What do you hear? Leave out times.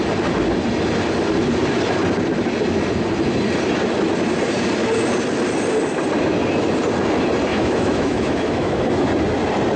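Freight cars of a long mixed freight train rolling past on steel wheels: a steady rumble with clickety-clack over the rail joints and a few faint high wheel squeals.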